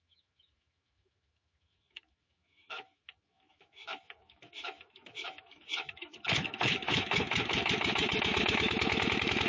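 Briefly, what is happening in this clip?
Single-cylinder diesel pumpset engine being started: a few slow, uneven knocks that quicken.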